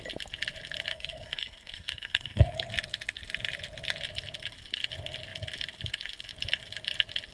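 Underwater ambience picked up through a camera's waterproof housing: a steady dense crackling, with a faint hum that comes and goes. A sharp knock about two seconds in is the loudest sound, with a softer one near the start.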